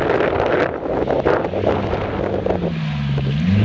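Rally car's engine running hard on a dirt stage, its note sagging and rising with the throttle, climbing near the end as the car powers through a muddy corner, with wind on the microphone.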